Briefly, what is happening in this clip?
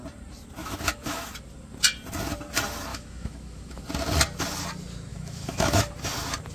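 Irregular knocks, clicks and scrapes of kitchen utensils and food being handled during cooking preparation, over a low steady hum.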